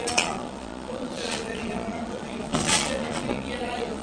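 Metal cans being handled on a kitchen counter: a few sharp metallic clicks and clinks, the loudest near three seconds in.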